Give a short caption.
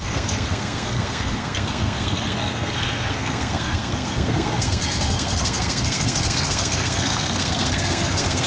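Steady, loud engine noise of motorised river boats and launches, mixed with a hubbub of voices.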